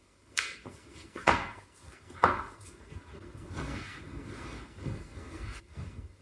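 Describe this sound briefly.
Slide sandals being kicked off and dropping with a few sharp knocks.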